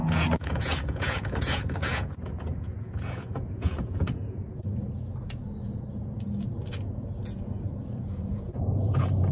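Hand ratchet wrench clicking in quick runs as the bolts holding a car seat's floor rails are worked loose, with scattered single clicks and knocks between the runs.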